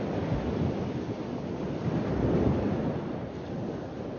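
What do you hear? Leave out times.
Wind buffeting the microphone.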